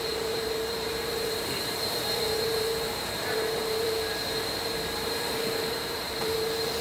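Steady drone of plant machinery and ventilation in an equipment room, with a constant low hum tone and a faint high whine over the rushing noise.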